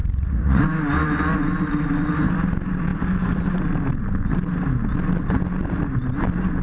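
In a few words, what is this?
RC car engine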